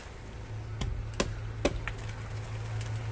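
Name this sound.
climbing spikes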